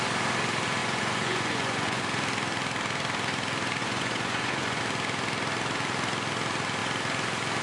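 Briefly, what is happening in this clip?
Walk-behind snowblower's small gasoline engine running steadily while its impeller throws grain out of the chute in a continuous rush.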